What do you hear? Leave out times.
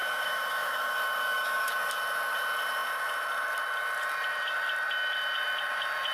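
HO-scale model coal train running: a steady high whine from the locomotive and rolling cars.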